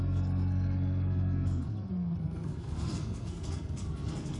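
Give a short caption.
Bus engine heard from inside the passenger cabin, running with a steady drone.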